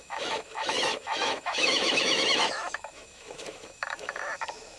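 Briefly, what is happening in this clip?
Axial AX10 rock crawler's electric motor and geared drivetrain whining in spurts of throttle while the truck strains up a steep rock face.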